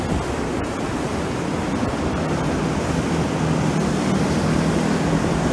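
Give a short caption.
Rough sea surf breaking and washing up the shore.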